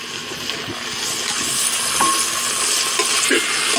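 Chopped tomatoes sizzling in hot oil with frying vegetables in an open aluminium pressure cooker, the sizzle building steadily louder. In the second half a steel spoon stirs, with a few clinks and scrapes against the pot.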